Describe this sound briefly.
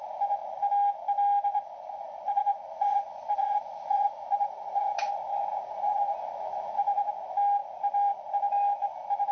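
Shortwave Morse code (CW) from a Point Reyes maritime coast station on 12993 kHz, received on an Icom IC-R8500 in CW mode. It is a keyed tone of about 800 Hz going on and off in dots and dashes over a narrow band of static hiss. The code is hand-sent with a straight key by an operator, so the timing is not perfectly even.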